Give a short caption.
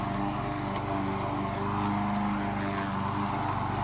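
Troy-Bilt push lawn mower's small gasoline engine running steadily as it cuts grass, with cutting noise over the engine's hum.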